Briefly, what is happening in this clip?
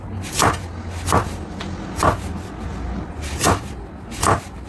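Cleaver chopping on a wooden cutting board in separate sharp knocks.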